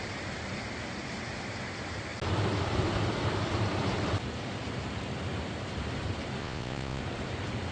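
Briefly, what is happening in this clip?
Rushing water of small waterfalls pouring over rocks into a shallow stream pool, a steady splashing hiss.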